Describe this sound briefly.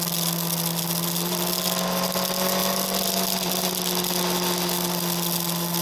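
Motorcycle engine running at steady cruising revs, with wind rushing past the microphone.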